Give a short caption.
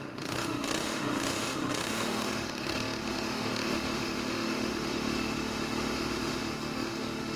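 Longtail mud motor's small single-cylinder air-cooled gas engine running steadily under way, fitted with an aftermarket SPS exhaust header, with water rushing past the hull.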